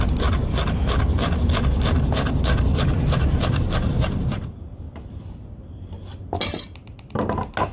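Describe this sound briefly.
Kitchen knife finely chopping a shallot on a wooden cutting board.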